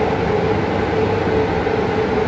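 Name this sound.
train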